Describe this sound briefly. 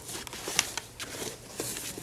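Handling noise close to the microphone: irregular clicks, taps and rustling of cloth as a bisque doll and its clothes are moved about.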